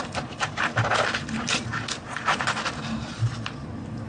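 Kitchen knife sawing through a sandwich of crusty bread on a wooden cutting board: a quick run of crunchy, rasping strokes that stops about three seconds in, followed by a single click.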